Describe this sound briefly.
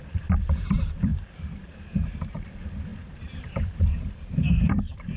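Wind buffeting a GoPro action camera's microphone as an uneven low rumble. Sharp knocks and clatter come from a fish being handled on a lip-grip tool aboard a plastic kayak.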